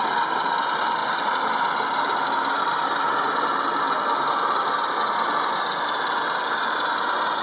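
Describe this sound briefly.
A model Class 33 diesel locomotive running along the layout, with a steady diesel-engine sound.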